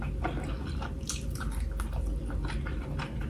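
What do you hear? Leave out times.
A person chewing and biting a chicken wing, eating sounds picked up close to the mouth as many small irregular wet clicks and crunches.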